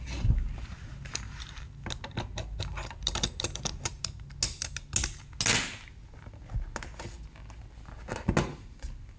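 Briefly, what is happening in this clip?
Craft knife scraping and clicking as it cuts open the seals of a cardboard phone box, mixed with leather-gloved hands handling the box; a run of small scratches and taps.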